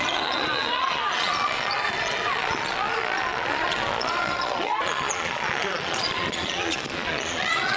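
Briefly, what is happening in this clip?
Live game sound of a basketball game in a large gym: a ball bouncing on the hardwood court amid indistinct voices of players and spectators.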